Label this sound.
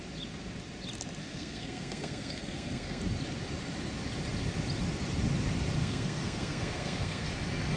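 car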